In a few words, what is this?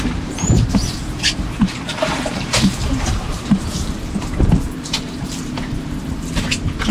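handling noise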